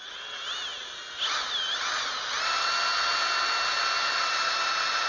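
Cordless drill boring out a rivet in a chainsaw bar's nose sprocket, run slowly. Its whine wavers in pitch for the first two seconds, then settles into a steady, louder whine as the bit cuts.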